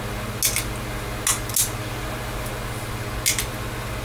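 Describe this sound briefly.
9mm cartridges being pushed one at a time into a pistol magazine through a Makershot speedloader.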